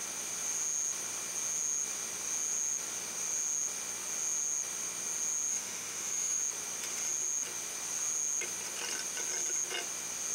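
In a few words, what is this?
insect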